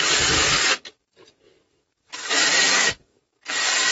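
Ryobi cordless drill running in three bursts of about a second each, a fine bit drilling holes in a printed circuit board, with a silent gap between bursts.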